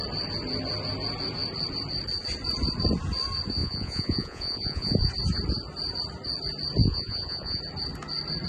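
Crickets chirping in a steady, high, pulsing trill that breaks off briefly a few times. Several dull low thumps come in the middle, the loudest about six and a half seconds in.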